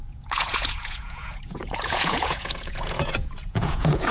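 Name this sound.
fish splashing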